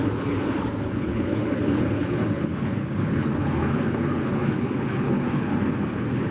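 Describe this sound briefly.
Several dirt-track sport modified race cars' V8 engines running around the track together in a steady, dense drone.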